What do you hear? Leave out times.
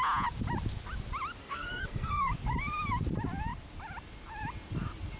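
Five-week-old miniature pinscher puppies whimpering and squeaking in a string of short high calls that rise and fall in pitch, over a low irregular rumble.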